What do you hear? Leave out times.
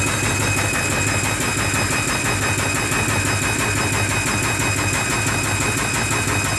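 Hotpoint WMA 30 washing machine on a spin.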